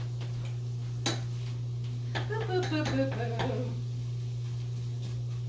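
A pot being stirred with a spoon, with a couple of sharp knocks of the spoon against the pot, over a steady low hum.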